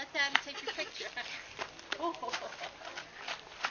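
A young girl's high-pitched voice in short exclamations and chatter, the highest near the start, with scattered light crunching clicks of feet on a gravel path.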